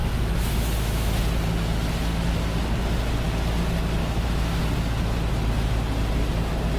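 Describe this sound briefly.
Steady engine drone and tyre noise on a wet road, heard inside a moving vehicle's cab: a low hum under an even rushing noise.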